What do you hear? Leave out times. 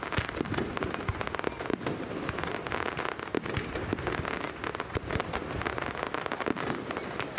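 Pirotecnia López's aerial fireworks display: a dense, unbroken barrage of shells launching and bursting, many bangs close together over a constant crackling.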